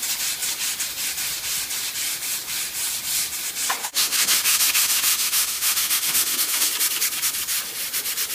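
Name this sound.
rag rubbing wood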